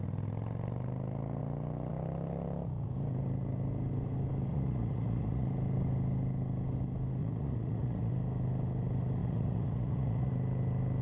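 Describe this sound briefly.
Cruiser motorcycle engine idling at a stop.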